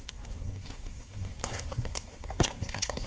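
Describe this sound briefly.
Close-miked chewing and eating mouth sounds of a person eating soft food with her hands: many short, sharp wet clicks scattered unevenly, over a steady low hum.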